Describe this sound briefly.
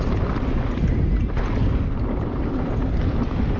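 Mountain bike ridden fast down a rough downhill track: a constant rush of wind on the microphone, with tyre noise and the bike rattling over repeated knocks and impacts.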